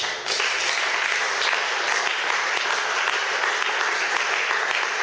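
A congregation applauding: many hands clapping, swelling up about half a second in and then holding steady.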